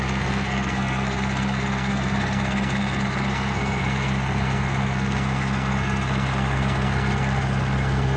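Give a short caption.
Ferguson tractor engine running.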